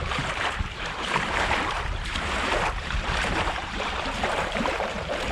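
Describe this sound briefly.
Gusty wind blowing over the microphone.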